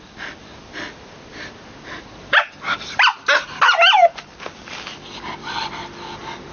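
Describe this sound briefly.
Hokkaido dog barking and growling in several volleys of sharp barks, aggressive barking aimed at a brown bear's paw held out to it in bear-hunting training.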